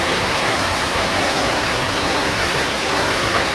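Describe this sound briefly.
Steady, loud hiss of torrential rain and tyres running through standing water on a flooded road under a Hino Selega HD bus.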